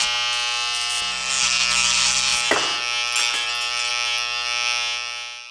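A steady buzzing drone, thick with overtones, with a sharp click a little under two and a half seconds in, fading out just before the end.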